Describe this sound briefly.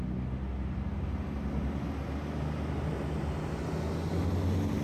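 Heavy truck diesel engines rumbling and revving.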